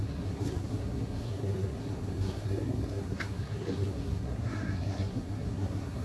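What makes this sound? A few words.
birds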